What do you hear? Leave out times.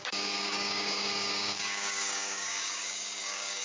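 Stationary woodworking machines running and cutting wood boards, a jointer and a thickness planer shaving the wood and a table saw ripping it, over a steady motor hum. The sound breaks off abruptly and changes several times.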